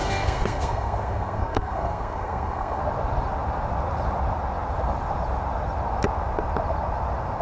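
Steady rustle of someone walking through tall grass, with a few sharp clicks, the loudest about one and a half seconds in and two close together near the end.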